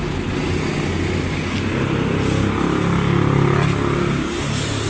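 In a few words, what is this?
engine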